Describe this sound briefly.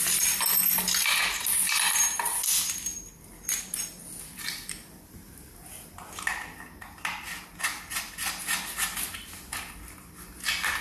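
Handling of chrome shower fittings.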